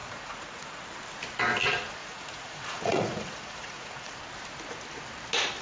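Three brief knocks and clicks of toiletry containers being handled at a bathroom sink: a quick double knock about one and a half seconds in, another a second later, and a last one near the end.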